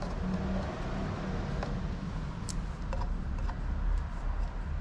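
A few light clicks and taps as hands handle metal parts at the engine's timing belt area, over a steady low hum.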